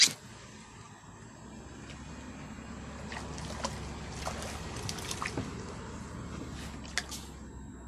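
Hooked crucian carp thrashing at the water's surface on a pole-rod line: irregular splashing and sloshing that builds from about one and a half seconds in and eases off near the end. A sharp click, the loudest sound, comes about half a second in.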